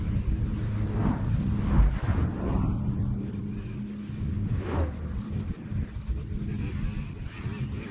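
Small petrol engine of lawn-care equipment running steadily at a constant speed, with a few brief swishes over it.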